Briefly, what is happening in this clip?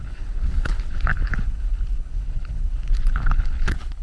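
Wind buffeting the microphone, with a rapid run of crunches and knocks as a dog wearing the camera on its back bounds through deep snow.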